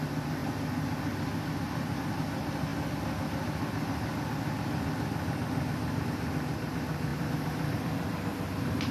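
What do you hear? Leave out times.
Beko WTK104121W front-loading washing machine spinning its drum at speed: a steady motor hum and whir with a faint constant tone.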